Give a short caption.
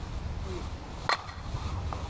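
A 2015 Miken Freak 52 composite slowpitch softball bat hitting a 44/375 softball.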